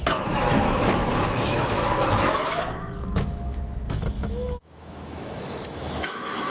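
BMX bike tyres rolling over asphalt close by, a steady hiss with a few knocks and a short squeak. The sound cuts off suddenly about four and a half seconds in, and the rolling noise builds up again.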